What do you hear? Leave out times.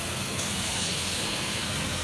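Bottled-water packaging line running at its film shrink-wrapping machine: a steady, even hiss with a faint low hum underneath.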